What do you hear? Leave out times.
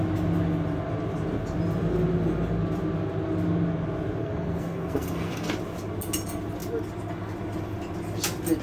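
Mercedes-Benz Citaro C2 hybrid city bus standing with its Euro 6 diesel engine idling.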